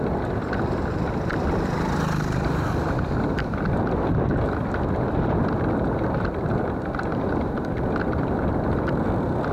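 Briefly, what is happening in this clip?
Wind and road noise of a camera riding on a vehicle along a paved road.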